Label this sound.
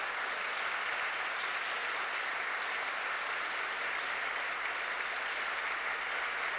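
applause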